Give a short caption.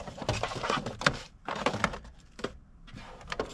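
Hands rummaging among items in a truck cab's storage to get out a pack of canned tuna: a series of irregular clicks, knocks and rustles as things are moved and handled.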